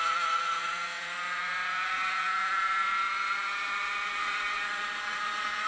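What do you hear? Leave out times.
A 100cc two-stroke kart engine heard onboard at racing speed, its pitch climbing steadily under full throttle down the straights.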